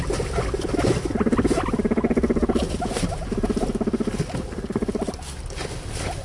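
Guinea pigs pulling and chewing hay from a hay feeder, with rustling and crunching throughout. Twice, for about two seconds each, a low, rapidly pulsing rumble sounds from one of the guinea pigs.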